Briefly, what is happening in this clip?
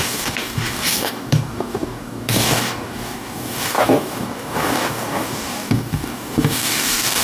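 Cotton-gloved hands handling a Rolex watch box and its cardboard packaging: scrapes, rubbing and many light taps and clicks as the outer box, card insert and green presentation box are handled and opened.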